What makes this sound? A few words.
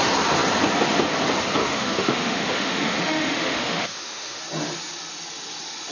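steam locomotive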